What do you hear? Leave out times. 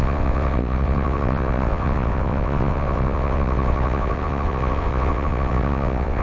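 The engine of a GAZ-66 cab-over army truck runs steadily at low revs as it crawls through snow, heard close up from beside the front wheel.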